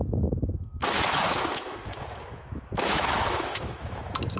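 Two shots from a 12-gauge pump-action shotgun firing full-power 2¾-inch 00 buckshot, about two seconds apart, each followed by a long echo across the range. Sharp clacks of the pump being worked come after each shot.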